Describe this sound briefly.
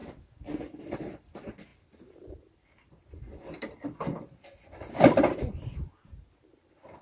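Scattered knocks, clinks and rustles of hand tools being picked up and handled.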